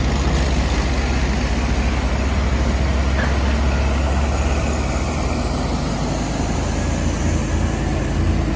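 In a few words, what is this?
truck engine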